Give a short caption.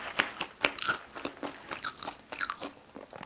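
Crunchy bites and chewing of a fried mozzarella hot dog coated in potato cubes, heard close up through a clip-on microphone.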